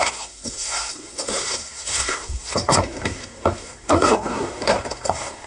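A spatula stirring and scraping lumpy sugar syrup around an aluminium saucepan, with irregular knocks against the pot; the loudest strokes come about 2.5 and 3.5 seconds in. The sugar and water are melting down into caramel.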